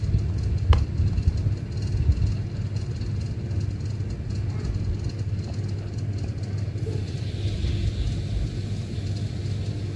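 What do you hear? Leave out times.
Steady low background rumble.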